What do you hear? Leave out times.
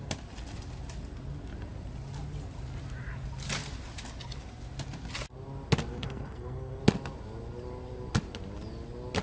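Leafy citrus branches rustling, with sharp snaps and knocks as fruits are picked by hand and dropped into a plastic basket.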